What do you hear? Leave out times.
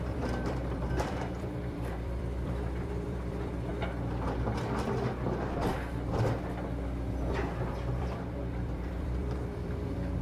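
Komatsu PC200 hydraulic excavator's diesel engine running steadily under load as it digs a muddy river bank.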